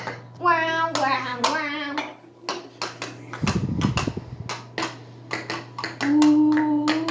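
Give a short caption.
A young child's voice singing and chanting in bursts without clear words, over quick, even hand claps.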